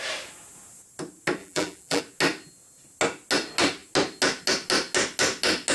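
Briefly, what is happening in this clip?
Small hammer tapping a nail through a little wooden model wheel into its wooden axle.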